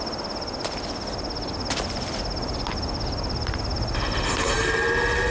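Insects chirring in a steady, high, pulsing trill, with sharp footsteps about once a second. About four seconds in, a steam locomotive whistle starts, a chord of several steady tones, and it grows louder as the trill stops.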